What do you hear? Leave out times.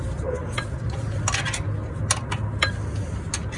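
Hand wrench clicking and clinking on the timing belt tensioner's mounting bolts as they are tightened, in irregular light metallic clicks over a low steady rumble.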